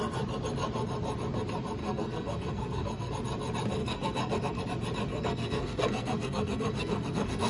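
A metal pressure washer quick-connect plug being rubbed back and forth along a flat hand file in rapid, repeated rasping strokes. This is filing off a barb, raised metal left on the plug that keeps the quick connect from coming apart. The filing stops abruptly shortly before the end.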